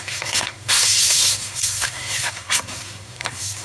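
Paper handling: a journal page being turned, with a soft paper swish about a second in and a few light taps and rustles of card.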